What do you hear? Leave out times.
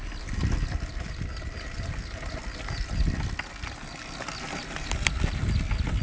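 A handmade wooden toy jeep rolling on rubber tyres over brick paving: an uneven low rumble with a few light clicks and rattles.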